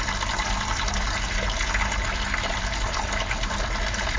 bad freienwalde/oder: kurfürstenquelle - the city, the country & me: fountain
fountain
the city, the country & me: december 31, 2014
Bad Freienwalde (Oder), Germany, 31 December, ~15:00